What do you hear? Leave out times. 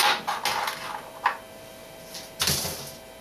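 Hands placing and sliding small letter shapes on a paper surface: irregular taps and clicks with short scraping rustles, over a faint steady hum.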